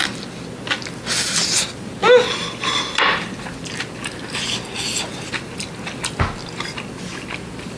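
Close-up mouth sounds of a person slurping and chewing instant black bean noodles, with a short hum about two seconds in and a sharp click just after.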